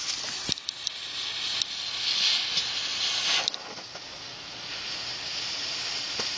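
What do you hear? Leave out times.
Blue smoke ball firework hissing as it burns.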